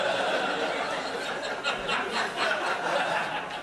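Comedy-club audience laughing, with scattered clapping joining in from about two seconds in.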